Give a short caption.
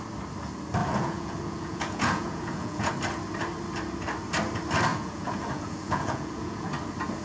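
Komatsu PC200 hydraulic excavator's diesel engine running steadily while it digs dirt, with repeated clanks and knocks of the bucket, rock and machinery.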